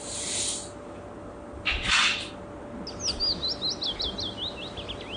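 Curtains swished open along their rail twice, a softer swish then a short loud one, followed by birds chirping in a quick run of high, falling notes.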